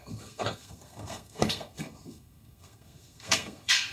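Light knocks and clicks of parts being handled, about five in four seconds, with two sharper ones close together near the end.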